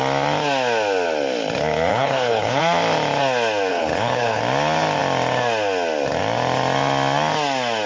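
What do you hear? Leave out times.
Chainsaw cutting through the branches of a felled tree.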